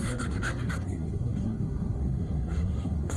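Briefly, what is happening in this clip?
Bamboo quill pen scratching faintly on paper as ink lines are drawn, in short separate strokes.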